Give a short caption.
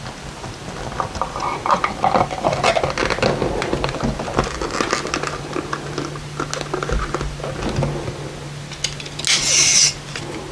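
Plastic handling noises as a TRS-80 power supply's plastic case is fitted back together and turned over: scattered light clicks, scrapes and rattles.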